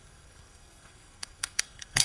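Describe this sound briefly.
A plastic tray of thick embossing powder being handled and shaken over a stamped piece, making light plastic clicks and rattles.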